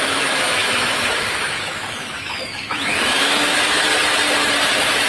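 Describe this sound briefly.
Electric hand drill running.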